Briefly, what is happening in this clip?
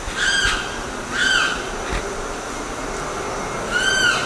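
Limpkin calling loudly.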